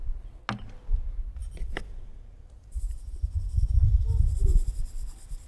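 Spices being sprinkled by hand from small clay bowls: a sharp light click about half a second in and two more soon after, with faint scratchy sounds. In the second half a low wind rumble on the microphone and a faint hiss take over.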